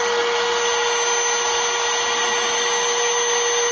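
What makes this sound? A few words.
router spindle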